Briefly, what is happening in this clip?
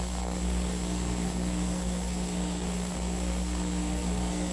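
Steady electrical mains hum with a stack of overtones and a faint, steady high-pitched whine, unchanging throughout.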